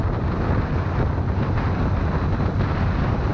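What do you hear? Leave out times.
Wind rushing over the microphone of a moving motorcycle, mixed with its engine and tyre noise. The Scania coach is running close alongside.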